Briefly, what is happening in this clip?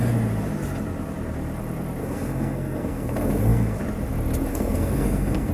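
Jeep Wrangler TJ started with the key: clicks of keys and ignition.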